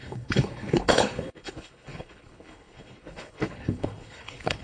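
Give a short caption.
A spreader scraping and dragging thickened epoxy across a plywood panel, with irregular clicks and knocks of tool and wood handling.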